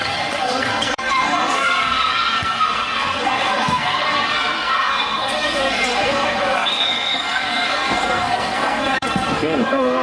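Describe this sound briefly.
Indoor volleyball match: the ball being hit and players moving on the hard court, with voices from players and spectators, all echoing in a large hall.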